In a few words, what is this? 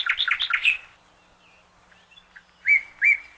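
bird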